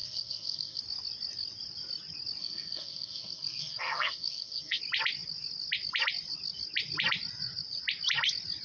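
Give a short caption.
Common quail (batair) calling: short, sharp, falling calls in quick clusters, repeated over and over.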